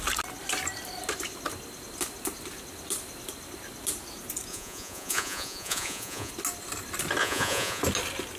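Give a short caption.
A spoon stirring a thin, liquid sauce in a stainless steel bowl.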